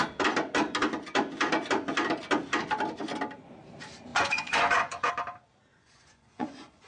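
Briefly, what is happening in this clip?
Metal parts on the underside of a truck clanking and rattling as they are pulled and worked loose by hand.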